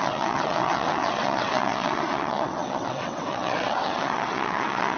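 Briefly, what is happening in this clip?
Handheld butane torch hissing steadily as it is swept over wet poured acrylic paint, popping air bubbles and bringing out cells.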